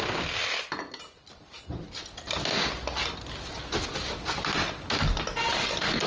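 A cordless power saw cutting through a timber post runs on and stops about a second in. After a short lull come irregular wooden knocks and clatters as the cut post is worked loose and pulled out.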